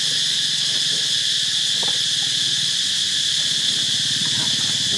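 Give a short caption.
Steady, shrill insect chorus droning without pause at one high pitch, with fainter overtones above and below.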